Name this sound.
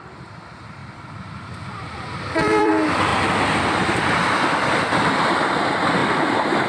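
train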